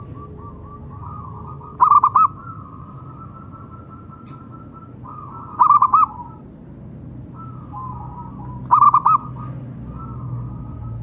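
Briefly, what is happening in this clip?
Zebra dove (perkutut) cooing.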